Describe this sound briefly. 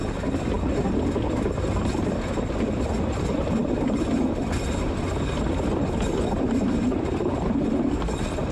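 Narrow-gauge forest railway train running steadily along the line: a continuous rumble of wheels on rails, with an occasional faint click as the wheels cross the track.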